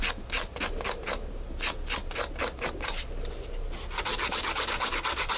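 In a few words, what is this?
nail file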